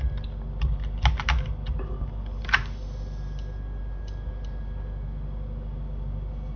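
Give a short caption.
Keys clicking on a computer keyboard.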